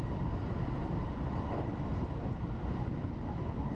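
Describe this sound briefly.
Electric train running steadily along the line, heard from inside the front car: a continuous rumble of wheels on rail with a faint steady whine above it.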